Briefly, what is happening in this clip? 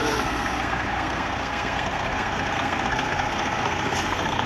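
The diesel engine of a 2015 Freightliner Coronado tri-axle truck tractor idling steadily.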